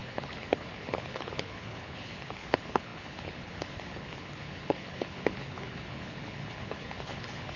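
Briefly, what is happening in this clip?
Water drops dripping from the forest canopy after rain.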